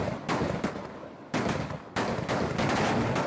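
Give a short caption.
Antique Ligurian mortaletti, a row of small black-powder mortars set along the roadside, fired one after another with a long fuse pole. Loud blasts open it.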